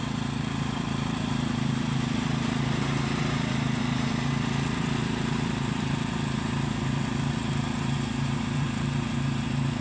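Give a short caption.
Cub Cadet CC30H rear-engine riding mower running steadily as it drives over the lawn picking up leaves into its rear bagger.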